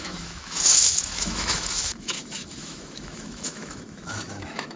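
Sections of a tent wood stove's metal chimney pipe being pushed and slid together. There are a few sharp knocks at first, then a longer scrape about half a second in, then light scattered clicks.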